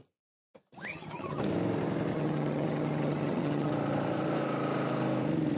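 Petrol inverter generator (MXR3500) being started: about a second in the engine catches with a rising note and runs steadily for about four seconds, then starts to die near the end. It is stalling for lack of choke on a cold start.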